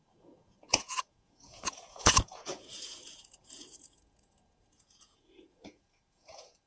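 Branch side cutters snipping through woody privet suckers: a few sharp crunching snaps, the loudest about two seconds in, followed by a rustle of twigs and leaves and a couple of small clicks near the end.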